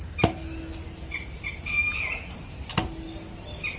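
Two lumps of dough dropped into a stainless-steel bowl, each a sharp knock with a brief metallic ring, about two and a half seconds apart. Behind them a bird calls over and over in short high notes.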